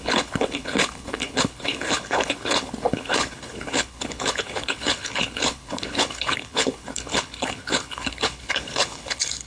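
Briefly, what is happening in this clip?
Close-miked chewing of crunchy raw vegetables.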